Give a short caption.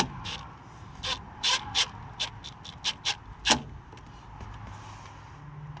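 Milwaukee M12 cordless impact driver driving small Phillips screws home.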